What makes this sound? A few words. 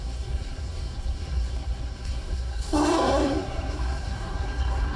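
train horn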